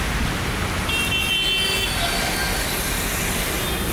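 Steady road-traffic rumble, with a vehicle horn sounding for about a second a little over a second in.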